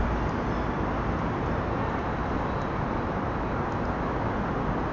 High Level Bridge, Newcastle, UK
First major bow-string girder bridge, built between 1847-1849.